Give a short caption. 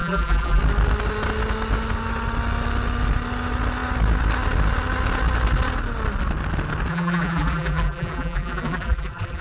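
IAME X30 125cc two-stroke kart engine heard onboard at racing speed.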